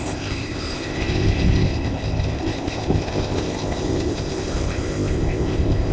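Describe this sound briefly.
LiAZ-5292.65 city bus engine running with a steady low hum, heard from inside the bus.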